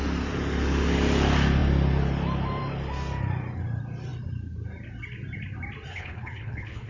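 Motor scooter riding past close by, its engine loudest about two seconds in and fading away by about four seconds. After it, a bird chirping, a quick series of short high calls.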